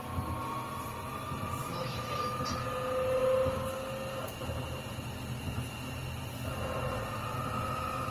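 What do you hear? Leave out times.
BLT line 10 tram running along its track: a steady low rumble of wheels on rails, with the electric drive's whine gliding slowly up and down in pitch as the tram gathers and sheds speed.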